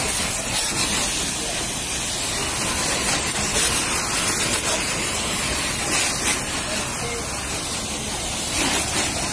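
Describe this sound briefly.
Steady hiss of a high-pressure washer jet spraying water against a motorcycle's bodywork and wheel.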